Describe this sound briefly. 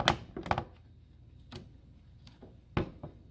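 Irregular plastic clicks and taps from gloved hands handling a 2017 Chevy Silverado radiator shutter assembly and moving its wiring plug aside.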